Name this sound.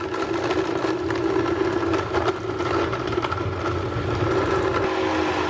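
blender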